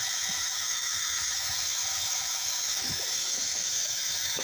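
Steady hiss at the dump truck's hydraulic hoist control valve, with hydraulic oil flowing through the opened valve as the dump box lowers.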